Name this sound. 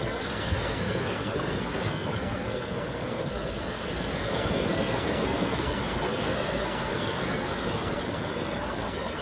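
ocean surf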